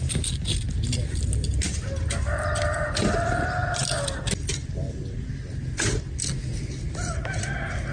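A rooster crowing twice: one long crow starting about two seconds in, and another starting near the end. Under it, a small hand hoe scrapes and chops into garden soil in scattered sharp knocks.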